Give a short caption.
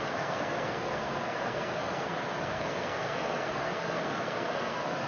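Steady outdoor background noise: an even wash of hiss and low rumble with no distinct events.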